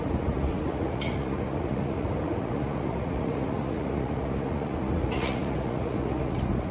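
Steady engine-like drone with three sharp metallic clinks: one about a second in, one past halfway and one near the end.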